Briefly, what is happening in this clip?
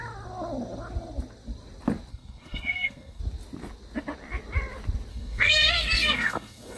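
Cats play-fighting and calling, with four wavering yowls and meows.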